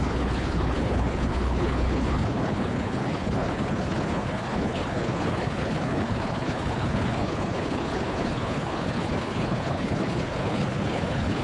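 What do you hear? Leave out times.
The Beas River rushing over boulders in shallow white-water rapids: a steady, even rush of water.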